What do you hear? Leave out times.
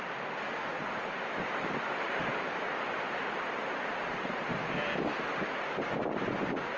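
Wind blowing on the microphone over the steady sound of surf.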